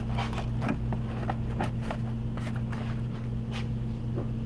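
Intake tube and its rubber coupler being handled and pushed onto a supercharger inlet: scattered light rubs, scrapes and clicks over a steady low hum.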